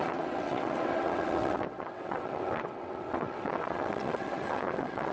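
Motorboat engine running steadily under way, with wind blowing on the microphone and a few sharp knocks.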